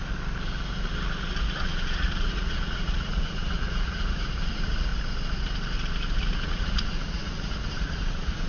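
40 hp outboard motor running steadily at trolling speed, with a constant low drone. A single short click comes about seven seconds in.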